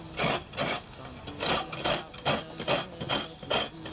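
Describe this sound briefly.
Coconut being grated on a hand scraper.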